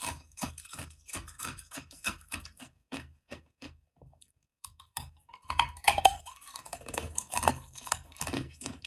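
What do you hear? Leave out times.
Hard clear ice cubes being bitten and crunched between the teeth: rapid runs of crisp cracks and crunches, with two brief pauses.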